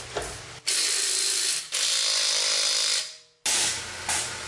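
Cordless power tool running in several short runs that stop and start abruptly, about once a second, as bolts on the car's front wheel and suspension are worked.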